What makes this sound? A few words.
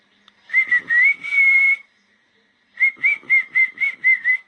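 parakeet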